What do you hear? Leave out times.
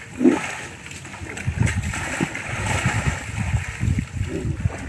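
Baby elephant splashing and sloshing in a small tub of water.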